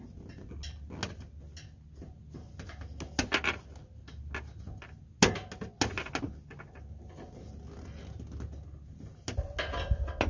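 Scattered light metal clinks and knocks of clamp hardware against a steel roof-rack cargo basket as it is fitted to the factory roof rails, with one sharper knock about halfway through.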